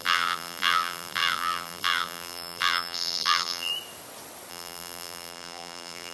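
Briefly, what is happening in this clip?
A songbird singing three phrases, each a quick run of repeated down-slurred notes ending in a higher flourish, over a steady faint high hiss.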